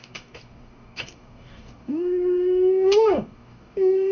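Yorkshire terrier giving two drawn-out, steady-pitched howls: the first rises at its end, the second falls away.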